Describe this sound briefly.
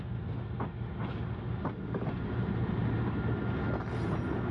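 Tulloch-built DRC diesel railcar passing close by: a steady low diesel drone and rumble of running gear, with several sharp clicks of the wheels over rail joints, growing louder as it draws level.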